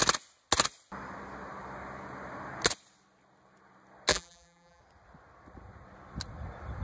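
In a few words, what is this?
submachine gun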